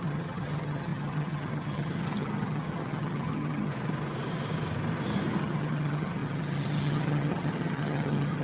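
Engine of an off-road 4x4 running steadily under load as it crawls up a steep, muddy slope, growing a little louder in the second half.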